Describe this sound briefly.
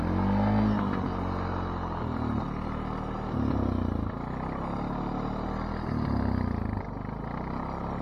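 ATV engine idling.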